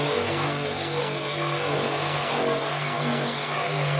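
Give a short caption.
Eastwood Contour SCT surface conditioning tool running steadily, its abrasive disc grinding paint off a car's sheet-metal trunk lid: a constant motor whine over a gritty hiss.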